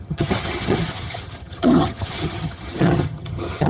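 A man breathing out hard and straining while trying to get down a mouthful of dry bird seed. He gives a short grunt about two seconds in, and there are a couple of short clicks near the end.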